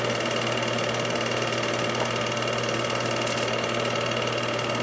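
Steady mechanical whir and hum of an 8mm film projector running, with a brief faint hiss about three and a half seconds in.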